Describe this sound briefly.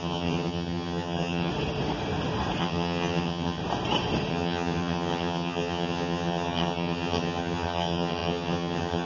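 Covered hopper cars of a freight grain train rolling past, with the steady noise of steel wheels on rail.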